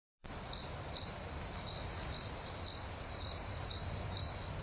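Insects chirping: a steady high trill with louder chirps about twice a second, over a low rumble, starting about half a second in.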